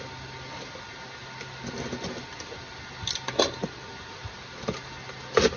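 A cardboard box being handled and opened: scraping and rustling of cardboard, with a few short crackles. The loudest comes near the end as a flap is pulled open. A steady low hum runs underneath.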